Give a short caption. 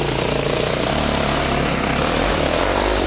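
Enduro motorcycle engine running at high revs as the bike climbs a steep dirt hill.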